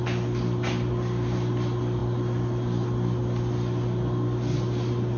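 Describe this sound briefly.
Steady low electrical hum with a few faint clicks.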